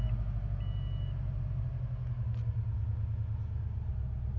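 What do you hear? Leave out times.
A dashboard chime beeps repeatedly.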